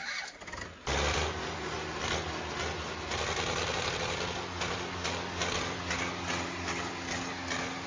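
Diesel tractor engine running loud and close, coming in abruptly about half a second in after a few clicks. It then holds a steady, even pitch.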